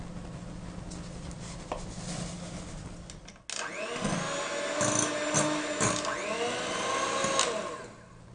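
Electric hand mixer running in a mixing bowl. It is faint at first, then louder for about four seconds from the middle, with its pitch sliding up and down.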